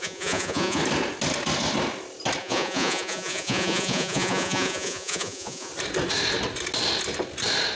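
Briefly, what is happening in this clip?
Lever chain hoist being ratcheted to pull a car's crushed rear body panel out.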